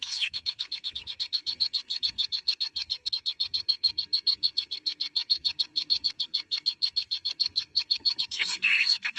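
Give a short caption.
Kingfisher nestlings begging in the nest burrow: a continuous high, rapid ticking buzz, with a few louder flare-ups scattered through it.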